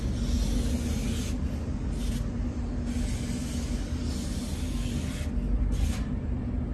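Felt-tip marker rubbing across paper in several long strokes, a hissing scratch that starts and stops with each stroke, over a steady low hum.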